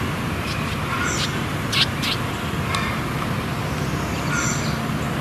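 Birds chirping now and then, with two sharper calls a little over one and a half seconds in, over a steady low outdoor rumble.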